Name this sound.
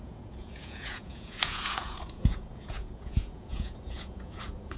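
spatula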